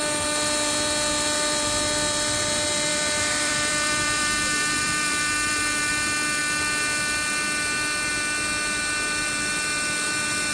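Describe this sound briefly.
CNC machine spindle whining steadily at a constant speed while an end mill takes a light finish pass around the outer profile of an aluminium plate.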